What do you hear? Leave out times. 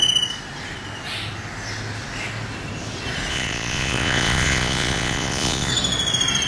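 White-throated kingfisher calling.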